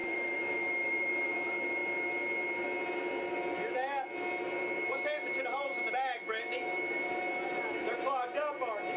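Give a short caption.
A Rainbow canister vacuum cleaner runs steadily with a high whine. Its hose end is fitted with a small cloth filter bag that is clogging with dust from a couch cushion, choking the airflow.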